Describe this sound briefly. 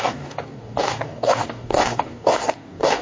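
Serrated knife dicing a white onion on a cutting board.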